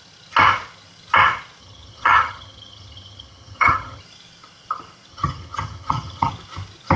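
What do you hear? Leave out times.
Kitchen knife cutting carrots on a wooden cutting board.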